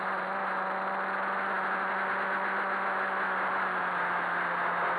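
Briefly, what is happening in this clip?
Quadcopter's electric motors and propellers whirring steadily, picked up by the onboard camera along with airflow hiss.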